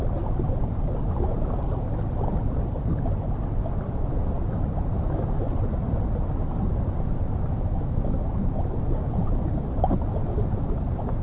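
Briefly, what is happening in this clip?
Underwater ambience: a steady low rumble of water with faint scattered ticks, gurgles and a few brief faint squeaks.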